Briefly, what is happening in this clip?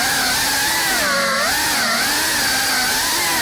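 A GEPRC Cinelog 35 cinewhoop FPV drone's brushless motors and propellers whining. The pitch keeps rising and falling as the throttle changes during quick manoeuvres.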